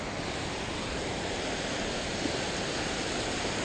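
Ocean surf washing in over a shallow sandy beach flat: a steady rush of small breaking waves and foam.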